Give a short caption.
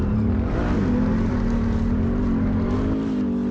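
Can-Am Renegade XMR 1000R's Rotax V-twin, breathing through an SLG Sniper slip-on exhaust, running under way on a trail with the revs repeatedly rising and falling as the throttle is worked. Wind buffets the microphone throughout.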